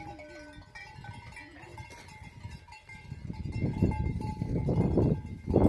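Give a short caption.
Bells on grazing sheep clanking as the flock moves off.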